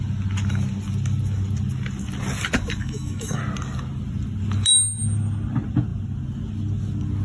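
A large steel socket on stacked drive adapters being handled, with light knocks and one sharp metallic clink about four and a half seconds in that rings briefly in high tones, over a steady low hum.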